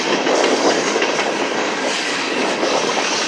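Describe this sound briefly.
CSX freight train's open-top hopper and gondola cars rolling steadily past, wheels clacking over the rail joints and crossing.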